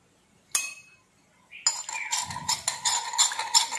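Metal spoon stirring a foamy shampoo mixture in a glass bowl: a single clink, then from about two seconds in a rapid run of clinks and scrapes against the glass.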